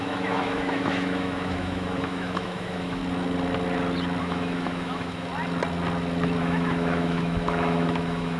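Tennis balls struck by rackets during a baseline rally: sharp single pops, the loudest about five and a half seconds in and again near the end, with fainter hits and bounces between. A steady low hum runs underneath.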